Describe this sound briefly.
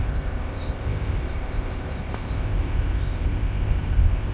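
Low, fluttering rumble of wind buffeting a GoPro Hero 7's microphone.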